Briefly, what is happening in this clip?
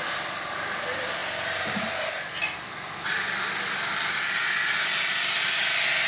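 Aluminium spun on a metal-spinning lathe.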